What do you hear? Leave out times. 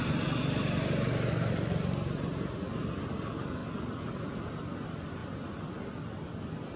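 Road traffic.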